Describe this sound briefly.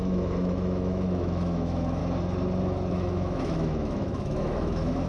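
Toro Recycler self-propelled petrol lawn mower running steadily while cutting overgrown grass and weeds.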